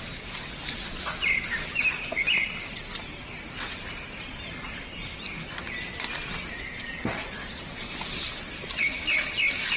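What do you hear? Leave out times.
Steady high-pitched drone of insects in vegetation.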